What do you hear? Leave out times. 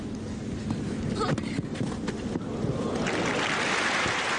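Tennis rally on a grass court.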